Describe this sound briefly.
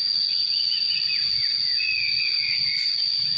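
Steady high-pitched buzz of insects.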